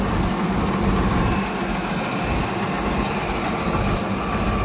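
New Holland 3630 tractor's three-cylinder diesel engine running at a steady speed, a low even hum with no revving.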